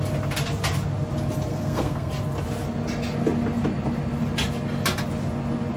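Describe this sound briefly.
Steady hum of bakery kitchen machinery.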